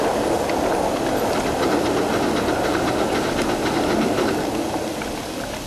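A 1-inch-scale Little Engines Pacific live steam locomotive running along the track, its wheels rattling steadily over the rails. The sound grows quieter near the end.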